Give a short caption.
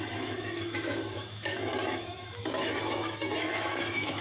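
Sugar syrup with green cardamom pods swishing and sloshing as a metal slotted spoon stirs it round a steel wok, dissolving the sugar into the water; the swishing pauses briefly several times. A steady low hum runs underneath.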